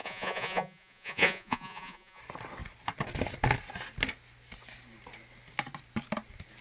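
Handling noises from trading cards and the cardboard Yu-Gi-Oh! Legendary Collection Kaiba box being picked up and moved: irregular scrapes, rustles and knocks, loudest between about one and four seconds in.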